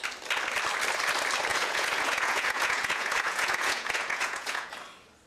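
Audience applauding. The applause starts suddenly, holds steady, and fades out about five seconds in.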